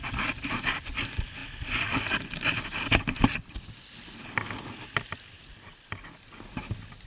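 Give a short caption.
A bluefish being landed and handled on a pebbly beach.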